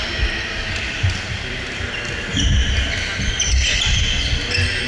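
Gymnasium court noise: sneakers squeaking on the hardwood floor and low thumps of footfalls, getting busier about halfway through.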